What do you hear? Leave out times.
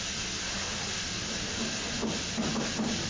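LMS Stanier Black Five 4-6-0 steam locomotive No. 5428 standing in steam, with a steady hiss of escaping steam.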